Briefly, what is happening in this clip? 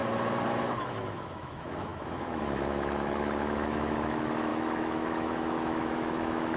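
Engine running with its pitch climbing slowly, like revving up under load.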